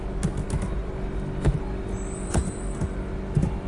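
Computer keyboard keystrokes: a handful of separate, irregularly spaced key clicks, the loudest about two and a half seconds in.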